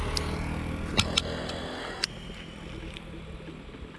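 A motor vehicle's engine running as it passes on the road, loudest in the first two seconds and then fading away. Two sharp clicks are heard, about a second and two seconds in.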